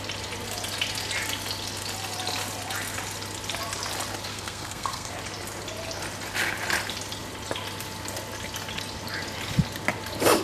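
Food frying in hot oil in a pan, a steady sizzle with scattered small crackles and pops, over a steady low hum. A few louder clattering knocks come near the end.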